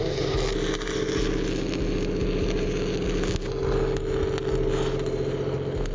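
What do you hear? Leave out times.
Stick welding on a steel pipe.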